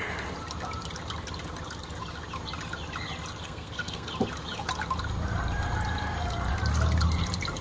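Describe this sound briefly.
Water trickling and dripping in a turtle tank, with small splashes as a hand reaches into the water.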